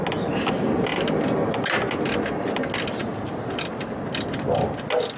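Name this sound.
ratchet wrench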